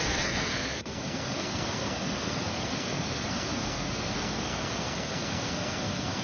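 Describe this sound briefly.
Rushing water of a waterfall and its rapids, a steady even rush of white water.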